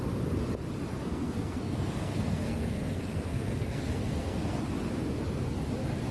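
Mountain stream rushing and cascading over boulders: a steady, loud rush of white water.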